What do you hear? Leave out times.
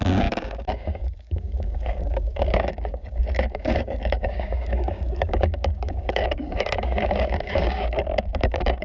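Underwater sound heard through a camera underwater: a steady low rumble of moving water, with a dense crackle of sharp clicks throughout.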